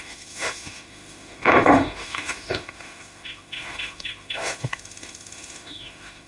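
A wooden rolling pin knocks once, loudly, on the worktop about two seconds in. Soft taps and pats follow as shortcrust dough is pressed into a metal tart tin by hand.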